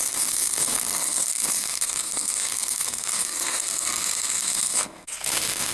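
Stick (shielded metal arc) welding: the arc crackling and hissing steadily as the rod burns along steel plate. It cuts out briefly about five seconds in, then starts again.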